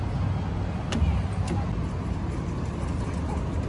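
Steady low rumble of a car on a nearby road, swelling slightly about a second in, with a faint click or two.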